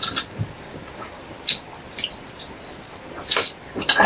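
A few scattered soft clicks and light taps of a spoon against a china plate, about half a dozen over the few seconds.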